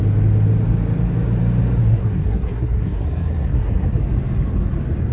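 Engine and road noise inside a moving car: a steady low drone, with a deeper hum that eases off about two seconds in.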